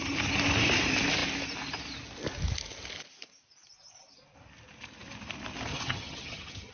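Fluttering, rushing noise in two swells with a few sharp clicks, like wind buffeting the microphone. It is loudest about half a second in, drops away around the middle, and rises again.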